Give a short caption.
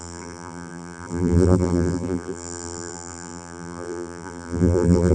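Scuba diver breathing through a regulator, heard underwater.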